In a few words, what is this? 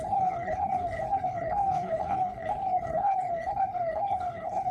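siren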